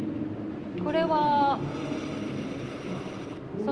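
Recorded fountain-pen writing sound played back by a writing-feel tablet as a stylus draws: a faint scratchy hiss from about a second in that stops sharply near the end. A short voice sound comes briefly about a second in, over hall murmur.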